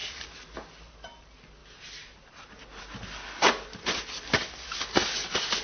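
Hand-handling noise on a workbench: rustling and scraping with a few light knocks and clicks, busiest in the second half.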